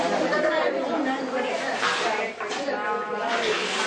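A group of people chattering and talking over one another at once, their voices echoing in a large hall.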